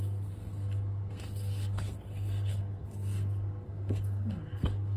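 A spatula scraping and pushing thick, sticky sesame-jaggery paste around a plastic food processor bowl, with soft scrapes and one sharp click near the end. A low hum runs underneath, swelling and fading about once a second.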